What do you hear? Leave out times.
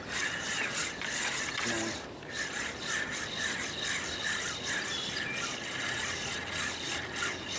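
Fishing reel being cranked steadily to retrieve line: a continuous rapid run of gear clicks with a faint whine.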